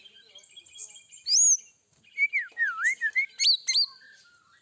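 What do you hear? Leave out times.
White-rumped shama (murai batu) singing in full voice.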